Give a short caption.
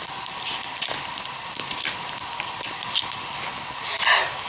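Dry sticks and kindling being snapped and split by hand.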